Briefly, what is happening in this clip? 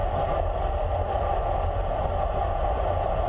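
Steady wind rush and tyre rolling noise from a road bike moving along a paved road, with wind buffeting a handlebar-mounted camera's microphone.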